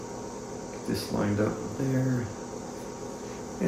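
A man's voice: two brief spoken bits, about a second in and about two seconds in, over quiet room tone.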